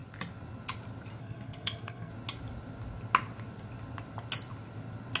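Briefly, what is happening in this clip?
Hot sauce being shaken from a bottle onto a smoked chicken leg, heard close up: scattered sharp clicks and soft wet sounds over a faint low hum.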